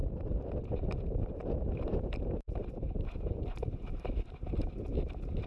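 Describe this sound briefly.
Dog running with a GoPro strapped to her harness: steady thudding of her strides and the harness jostling against the camera housing.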